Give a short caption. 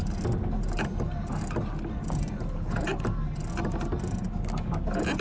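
Sportfishing boat's engine rumbling steadily at low speed.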